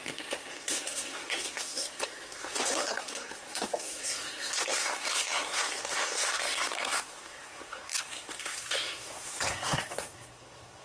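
Clear plastic sheeting crinkling and rustling as it is handled and pulled aside, in irregular crackly bursts that die away near the end.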